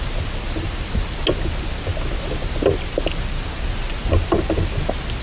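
Creek ambience heard underwater through a GoPro camera's waterproof housing: a faint, muffled low rumble with scattered light ticks and knocks, the sharpest a little under one and a half seconds in.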